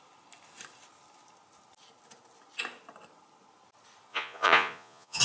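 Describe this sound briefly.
A hand tool clicking, knocking and scraping against the metal housing and a screw of an old Pathé Baby projector mechanism as it is taken apart. Irregular taps with a few sharper knocks.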